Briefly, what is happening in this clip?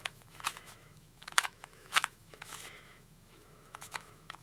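A 2x2 Rubik's cube being scrambled by hand: its plastic layers turning with quick, irregular clicks and clacks, and a soft sliding rasp between some turns.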